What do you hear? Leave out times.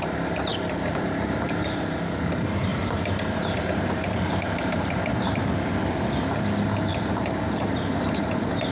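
Screwdriver tightening the retaining screw of a car door lock cylinder, making a run of small, irregular metal clicks and ticks over a quiet background.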